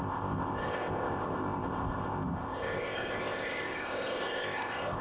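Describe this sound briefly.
Florida East Coast Railway diesel locomotive's air horn sounding for a grade crossing as the train approaches.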